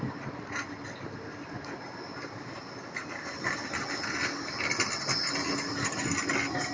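Blackpool Bombardier Flexity 2 tram running past close by on street rails, getting louder from about three seconds in and loudest around five to six seconds, with a high whine over the rail noise.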